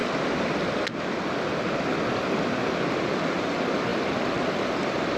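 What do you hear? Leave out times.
Steady rush of river water pouring over a weir.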